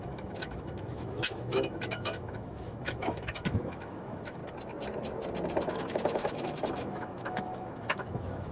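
Hand tools clicking and scraping on a Briggs & Stratton power washer engine as its carburetor is being refitted: scattered sharp metal clicks, with a fast run of clicks lasting about a second and a half, about five and a half seconds in.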